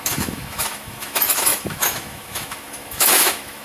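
Scattered clinks and knocks of metal tools and parts being handled at a workbench, with a louder scrape a little over three seconds in and a sharp click near the end.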